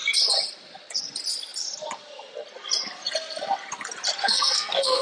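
Basketball shoes squeaking on the court over and over as players cut and stop, with faint voices in the background.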